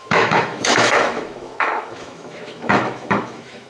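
Foosball in play: the hard ball struck by the plastic players and knocking against the table. A quick run of sharp clacks in the first second, then a few separate knocks later.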